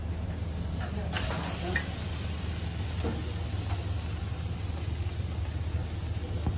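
Fish sizzling on a hot grill grate, a steady hiss that gets louder about a second in, over a constant low hum.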